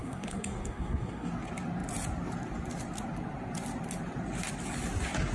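Small scissors snipping clear plastic packing tape, a few short separate cuts with light crinkling of the tape between them.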